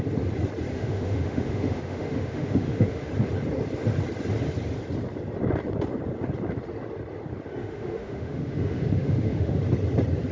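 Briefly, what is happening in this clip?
Broad-gauge express train running at speed, heard from on board: a steady rumble of wheels on the track with occasional clacks over rail joints.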